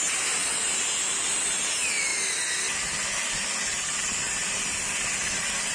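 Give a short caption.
Angle grinder running steadily against a wooden axe handle.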